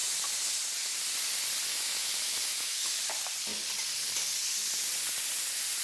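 Frying pan sizzling steadily: asparagus and mushrooms sautéing in hot olive oil.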